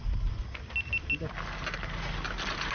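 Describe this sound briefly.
Mountain bike setting off down a rocky dirt trail: tyres crunching over stones and the chain and frame rattling.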